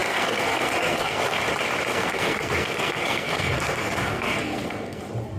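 Audience applause, many hands clapping together, tapering off about four and a half seconds in.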